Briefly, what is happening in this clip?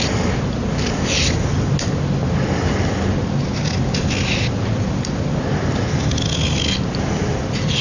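Small curved turning knife shaving thin strips from a raw carrot.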